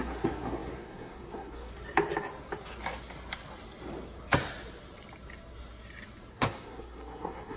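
An egg frying in a small pan on an electric hot plate gives a faint steady hiss. Over it come a few sharp knocks and clatters of the pan and a utensil, the loudest about four and six seconds in.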